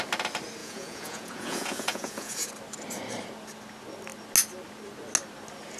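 VC Edge Interface #79 frame-lock folding knife being worked by hand: a quick run of faint ticks at the start, then two sharp, crisp clicks less than a second apart near the end, from the blade's detent and its frame lock snapping into lockup.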